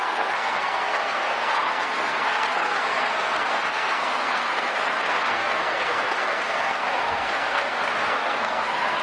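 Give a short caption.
Large audience applauding steadily, with voices calling out over the clapping.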